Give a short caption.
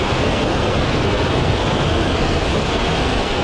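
Strong wind near a violent tornado, rushing steadily and hard against the microphone.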